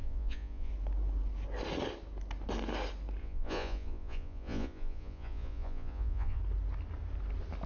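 Close-miked mouth sounds of a person eating a spoonful of sticky rice soaked in coconut sauce: several loud wet slurps between about one and a half and four and a half seconds in, then soft chewing with small wet clicks. A steady low hum runs underneath.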